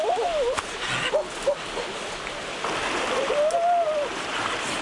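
Water splashing as a person wades through a shallow rocky stream, over the steady rush of the stream. Short wordless vocal sounds rise and fall a few times.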